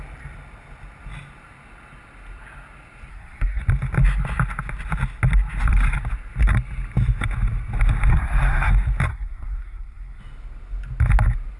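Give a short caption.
Rubbing, knocking and rumbling handling noise on a helmet-mounted camera's microphone, with scattered clicks.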